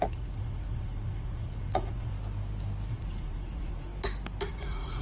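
Knitting needles clicking against each other now and then as stitches are worked, about five sharp clicks with the loudest about three and a half seconds in, followed by a brief rustle of yarn.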